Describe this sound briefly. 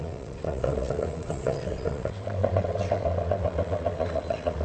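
Volkswagen Golf R's turbocharged four-cylinder engine and tuned exhaust as the car drives away, a steady low drone with a quick pulsing note above it.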